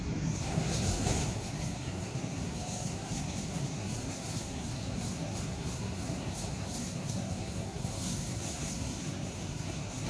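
Diesel bus engine idling: a steady low rumble.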